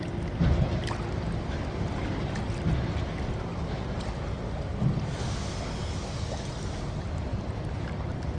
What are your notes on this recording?
Cranes unloading gravel from ship. splashing water. Sony MS mic. Binckhorst Mapping Project